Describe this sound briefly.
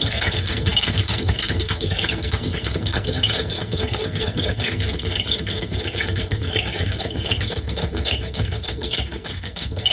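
Tarot Stirling engine and the Empire water pump it belt-drives, running down on residual heat after the flame was taken away: a faint, fast clicking of the mechanism that gradually slows.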